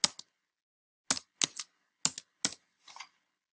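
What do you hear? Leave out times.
Computer keyboard keystrokes.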